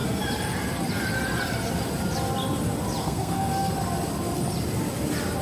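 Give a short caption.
Outdoor field ambience.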